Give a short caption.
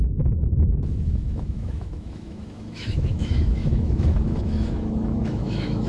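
Dramatic background film score.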